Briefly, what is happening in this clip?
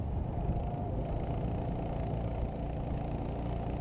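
Racing go-kart's engine running hard at speed, with a few brief lifts off the throttle along the lap.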